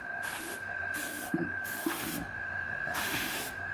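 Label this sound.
airbrush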